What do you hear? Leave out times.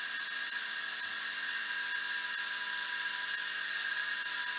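Miniature three-cylinder steam engine running fast.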